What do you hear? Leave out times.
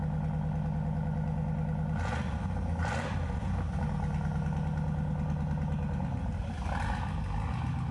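Straight-piped exhaust of a 1992 GMC Sierra 1500 pickup as the engine starts: a brief burst of noise and a near-pause.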